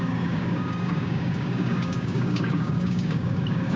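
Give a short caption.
Excavator's diesel engine running steadily under digging load, with hydraulic work and the knocks of dirt and debris in the bucket, heard from inside the cab.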